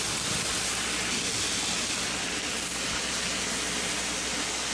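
Thick-cut pork chops sizzling steadily on a hot Blackstone flat-top griddle.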